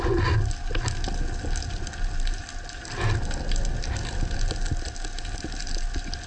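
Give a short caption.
Underwater sound picked up through a camera housing on a freediving spearfisher: low water rumble and swishing as the diver moves, with a few sharp clicks and knocks.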